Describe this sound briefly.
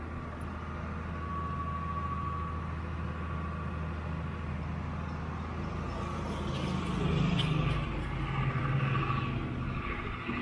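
A small motorcycle engine running steadily close by.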